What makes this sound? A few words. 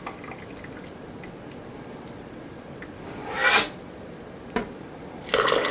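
liquid pouring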